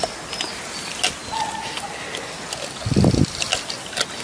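Dogo Argentino licking and mouthing a whole raw chicken, with a few sharp wet clicks and a short low smacking sound about three seconds in.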